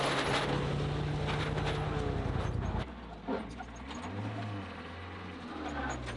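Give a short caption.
Off-road vehicle engine running hard while driving over rough ground, its pitch stepping up and down with the throttle.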